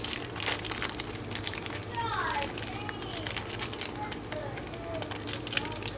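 A thin clear plastic sleeve crinkling in the hands around a packaged lash box, in short, irregular rustles.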